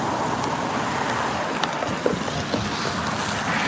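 Steady outdoor background noise: an even low rumble with no distinct events.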